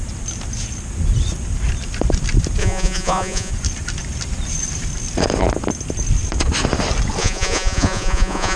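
Low wind rumble on the microphone with scattered knocks and handling noises on the boat, thicker around five and a half and eight and a half seconds in, and a short muffled voice about two and a half seconds in.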